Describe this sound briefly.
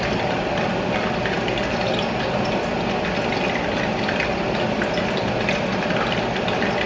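Steady rushing hiss with a faint constant hum and scattered small crackles, from a pan of cooking oil heating on an induction hob with two metal kembang goyang rosette irons resting in it, the oil not yet hot enough to fry.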